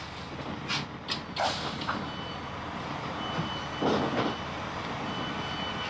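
Class 165 train's door warning beeper sounding as the doors are released at a station stop: a high steady beep in three spells from about one and a half seconds in. A few sharp knocks come before it, and a short rush of noise comes about three and a half seconds in.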